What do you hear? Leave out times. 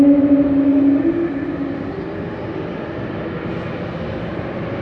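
Cessna UC-35D Citation Encore's twin turbofan engines at taxi power: a steady jet hum as the aircraft rolls along the taxiway.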